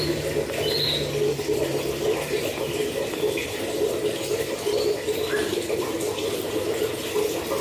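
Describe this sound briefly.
Steady running, splashing water.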